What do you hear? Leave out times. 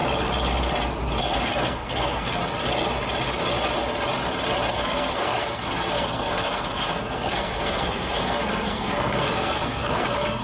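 Electric wood lathe spinning a long wooden spindle blank with its motor humming.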